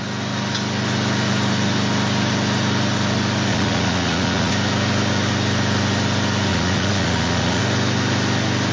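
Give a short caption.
Enstrom F-28F piston helicopter running at a hover: a steady, loud drone of engine and rotor with an even low hum.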